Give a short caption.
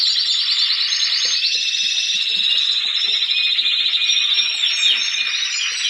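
Several Spanish Timbrado canaries singing at once from their cages: continuous fast rolling trills and rapidly repeated chattering notes.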